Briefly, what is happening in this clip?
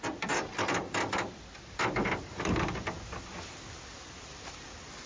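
The rusty sheet-metal hood side panel of a 1962 REO truck being swung down and shut: a run of metal clanks and knocks.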